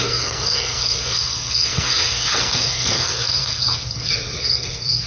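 Chirping insect, most likely a cricket, calling in an even high-pitched pulse about three chirps a second, with a few faint knocks of handling.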